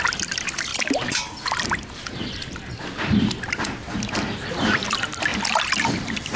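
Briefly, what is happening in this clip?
Water splashing and trickling as hands swish and rub pieces of fish in a large metal basin of water, washing them, with irregular splashes throughout.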